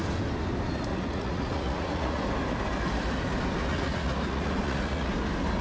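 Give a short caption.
CSX manifest freight train's tank cars and covered hoppers rolling past at close range: a loud, steady rumble of steel wheels on the rails.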